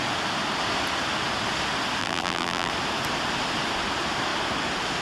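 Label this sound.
river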